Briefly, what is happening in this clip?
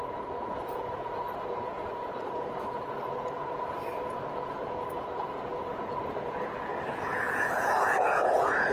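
RadMini e-bike's rear geared hub motor whining at a steady pitch while cruising, over tyre and wind noise.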